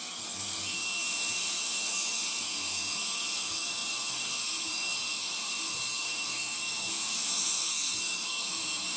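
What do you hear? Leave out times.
Steady hiss of dental suction.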